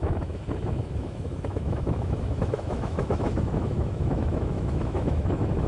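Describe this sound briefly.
Indian Railways passenger train running on the track, heard from an open coach door: a steady low rumble and clatter of wheels on rails, with wind buffeting the microphone.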